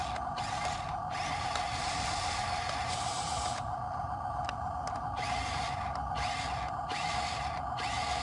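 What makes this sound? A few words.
RC truck motor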